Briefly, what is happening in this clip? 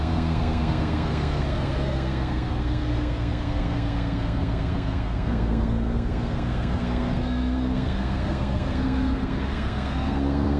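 BMW R 1250 GS's boxer-twin engine under way, accelerating and shifting up through the gears: its pitch climbs and drops back at each shift several times.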